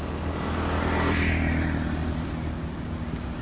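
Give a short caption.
Motor vehicles passing one after another, about four in turn, each swelling and fading.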